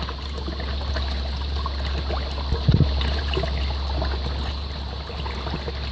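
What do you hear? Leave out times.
Small shallow forest stream trickling faintly over stones, with a low rumble underneath.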